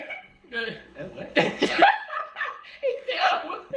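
Several people laughing, mixed with bits of indistinct talk.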